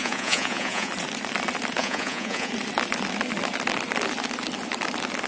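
Light rain falling, a steady dense patter of many small drops.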